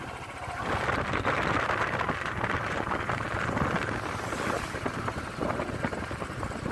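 Motorbike ride noise: steady engine hum with tyre and wind rush, getting louder about half a second in.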